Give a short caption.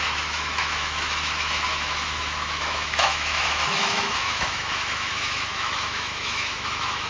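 TOMY Plarail battery-powered toy train running on plastic track, its small motor and gears making a steady whir with faint clicks.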